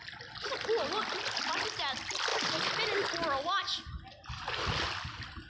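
Water splashing in a swimming pool, loudest from about two and a half to three and a half seconds in, with children's voices over it.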